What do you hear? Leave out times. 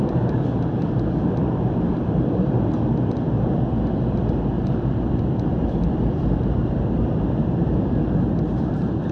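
C951 driverless metro train running through a tunnel with a steady loud rumble of wheels on rail.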